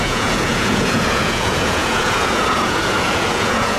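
Container freight train passing at close range: a steady loud rush of steel wheels on rail with wagon clatter. It eases slightly near the end as the last wagon goes by.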